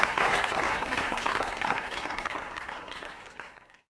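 Audience applause: many hands clapping, fading out and cut off to silence near the end.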